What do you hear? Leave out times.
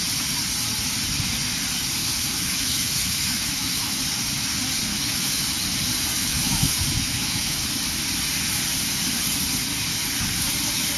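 Steam locomotives D51 200 and C61 2 standing in steam, hissing steadily with a low rumble underneath. There is no exhaust chuffing: the engines are not working.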